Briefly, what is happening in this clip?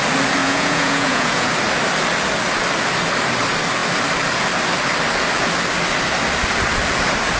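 Water from an ornamental tiered rock fountain falling in sheets from tier to tier and splashing into the pool at its base: a steady, even rush of water.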